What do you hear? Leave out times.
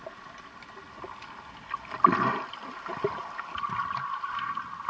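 Underwater ambience: water gurgling and bubbling steadily.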